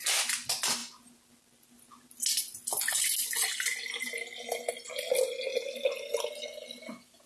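Limeade poured from a bottle into a glass jar: a steady splashing pour that starts about two and a half seconds in, with a faint ringing tone that slowly rises as the jar fills. A few sharp knocks come before the pour.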